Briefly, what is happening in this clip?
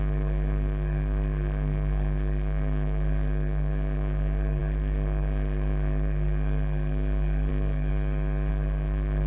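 Loud, steady electrical mains hum: a buzz with many overtones that does not change at all. No voice comes through, even though a lecture is going on, which points to a faulty audio feed that is recording hum in place of the microphone.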